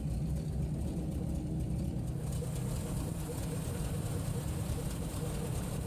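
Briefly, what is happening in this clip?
Chrysler 318 industrial V8 of a 1975 White 5542 combine cold-starting at about freezing.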